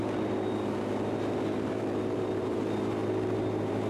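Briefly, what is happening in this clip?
Induction melting furnace and its power panel running with a loud, steady electrical hum made of several held tones, with a faint high whine that sinks slightly in pitch over time.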